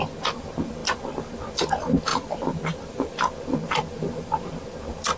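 Close-up crunching and chewing of crisp unripe green mango: a string of sharp, irregular crunches about one or two a second. A short hum from the eater's voice starts right at the end.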